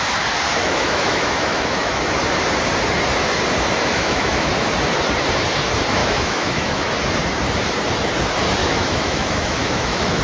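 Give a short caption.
Sutlej River in flood: a loud, steady rush of fast-flowing water, with wind buffeting the microphone.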